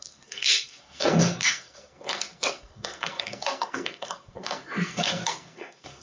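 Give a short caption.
Small magnetic balls clicking and clacking as hands pull strands and columns of them off a magnet-ball structure and snap them back on, in irregular runs of sharp clicks.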